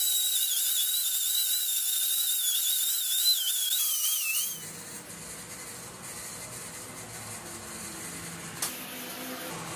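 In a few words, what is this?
welder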